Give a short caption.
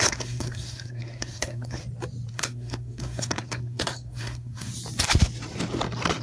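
Handling noise of plastic DVD cases and the phone: scattered clicks and rustles.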